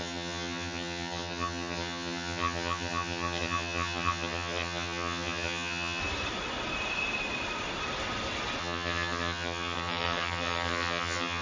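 Car climate-control panel beeping, once, again, then six quick beeps at about three a second, as it is stepped to its coldest setting at full fan. Under the beeps is a steady rush of air from the vents. Faint steady tones join in the second half.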